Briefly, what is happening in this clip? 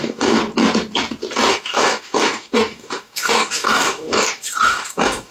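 Close-up eating of a soft jelly sweet: wet squelching, smacking and sucking mouth sounds in quick irregular bursts, with short pauses.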